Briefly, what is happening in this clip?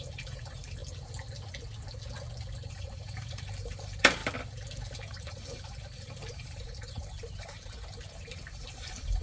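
Water trickling and dripping steadily.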